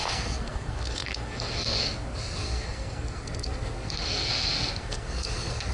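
Close breathing puffs, repeated every couple of seconds, with a few faint small clicks of something handled, over a low steady hum.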